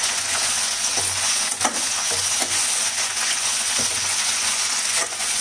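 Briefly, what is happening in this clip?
Mustard oil sizzling in a stainless-steel kadhai as freshly added sem (Indian flat beans) and fried potato pieces are stirred with a metal spatula. Light scrapes and clicks of the spatula against the pan come through the steady sizzle.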